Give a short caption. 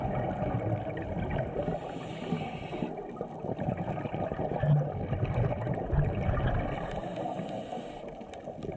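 Underwater bubbling and rushing water noise, loud throughout.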